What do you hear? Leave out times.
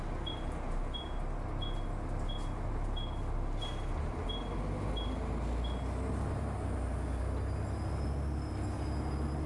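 Volvo B7TL double-decker bus heard from inside the lower deck while moving.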